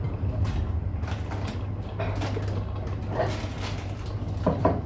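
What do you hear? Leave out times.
Rummaging through pantry shelves: scattered small knocks, clinks and rustles of packets and containers being moved.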